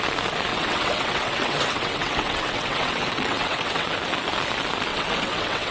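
Steady rain falling on floodwater that covers a street, the drops splashing into the standing water in an even, unbroken hiss.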